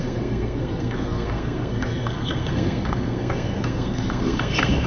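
Table tennis ball ticking off the rackets and the table in a rally, a sharp click every fraction of a second and coming more often toward the end, over a steady low hum.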